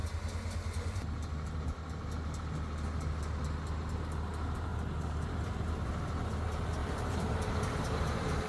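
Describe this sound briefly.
John Deere tractor's diesel engine running steadily while pulling a New Holland small square baler that is working, picking up and baling alfalfa.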